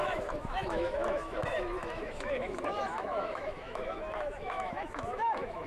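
Several distant voices of footballers and sideline onlookers calling out and talking over one another on an open pitch, with a louder shout near the end.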